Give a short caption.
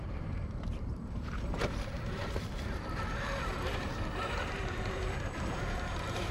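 Electric RC rock crawlers climbing bare rock, their motors and gearboxes giving a thin wavering whine, over a low rumble of wind on the microphone.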